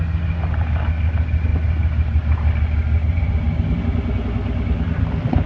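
Lifted Jeep's engine running steadily at low revs as it crawls over rocks, picking up slightly about four seconds in.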